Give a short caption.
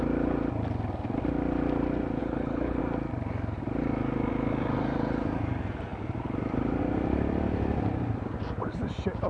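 Kawasaki KLX140G dirt bike's single-cylinder four-stroke engine running under way on a gravel road, its pitch rising and falling with the throttle.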